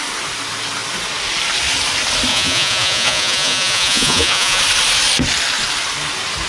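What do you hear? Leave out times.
Red-spotted grouper acqua pazza sizzling in a frying pan: a steady hiss that swells and eases several times.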